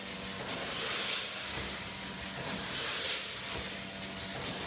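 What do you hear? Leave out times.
Premade-bag packaging machine running.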